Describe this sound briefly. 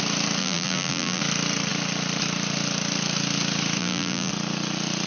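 Small engine of a walk-behind rotary mower running steadily while cutting tall grass, a fast even pulsing hum.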